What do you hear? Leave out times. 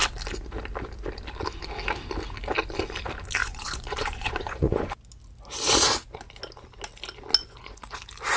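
Close-miked eating sounds: repeated crunchy bites and wet chewing of food, irregular and continuous.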